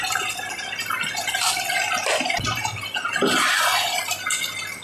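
Dark soy-based beef sauce simmering and bubbling in a nonstick pan. There are a couple of light knocks, and a wooden spatula stirs through the sauce about three and a half seconds in.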